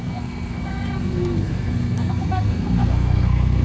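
A motor vehicle engine running steadily, louder from about three seconds in.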